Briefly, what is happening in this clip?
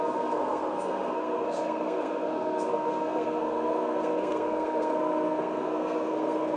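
Electric motor of a roll-up projection screen running as the screen retracts.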